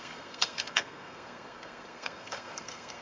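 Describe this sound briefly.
A few faint, sharp clicks of hand tools and metal parts being handled at the air-conditioning line.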